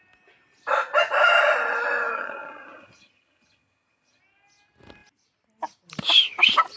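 Aseel rooster crowing: one long crow starting about half a second in and fading over about two seconds, with fainter crows before and after it. Shorter, sharper calls follow near the end.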